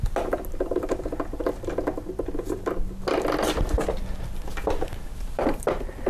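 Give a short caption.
Floor pump being handled: scattered clicks, clinks and knocks as the pump head and hose are taken in hand.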